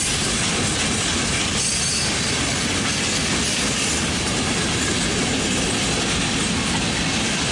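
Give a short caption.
Mixed freight cars, covered hoppers and centerbeam flatcars, rolling steadily past close by: a loud, continuous rumble of steel wheels on rail with clickety-clack over the rail joints.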